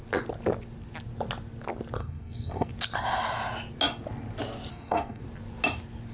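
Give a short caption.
A man sipping cola from a glass.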